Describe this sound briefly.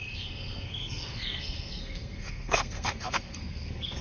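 Birds chirping in the background, with a scatter of sharp clicks and knocks as a brinjal is sliced into thick rounds on a bonti blade and the rounds drop into a steel bowl.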